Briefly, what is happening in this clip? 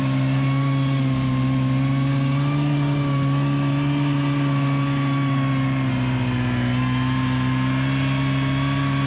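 Buran snowmobile's two-stroke engine running steadily under load while the machine rides through deep snow, heard from the rider's seat.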